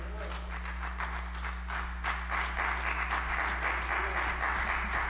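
A congregation applauding, the clapping growing fuller about two seconds in.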